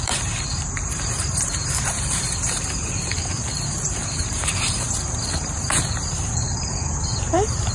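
Steady high-pitched chorus of insects in a summer garden. Two sharp clicks cut through it, about half a second in and again about six seconds in, as peppers are picked.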